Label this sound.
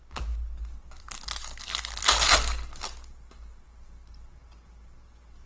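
foil wrapper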